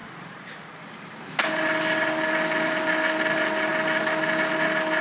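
Epson L3210 inkjet printer's mechanism starts with a click under one and a half seconds in, then runs with a steady motor hum. This is the head-cleaning cycle, with the cleaning station pumping ink through the print head.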